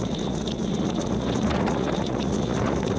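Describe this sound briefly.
Loud, steady wind rushing over the microphone of a camera mounted on a road bicycle moving fast along the road.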